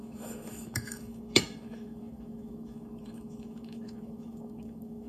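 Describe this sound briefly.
A person quietly chewing a mouthful of rice and fried fish, over a steady low hum.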